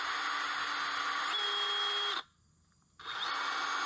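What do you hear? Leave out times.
Handheld electric power tool running in several bursts as it cleans up a part.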